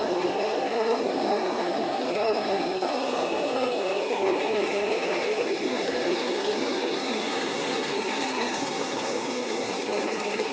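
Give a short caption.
Radio-controlled model trucks, an 8x8 MAZ-537 towing a Scania 6x6, driving. Their motors and gearboxes give a steady mechanical whine, with higher whines that rise and fall in pitch as the speed changes.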